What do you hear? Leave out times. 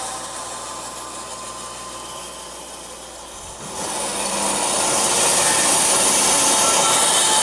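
Bandsaw running, its blade cutting through a board as it is fed by hand.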